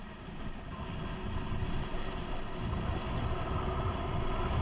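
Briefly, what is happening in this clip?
Motorcycle engine running while riding along, with wind rushing over the helmet-mounted microphone.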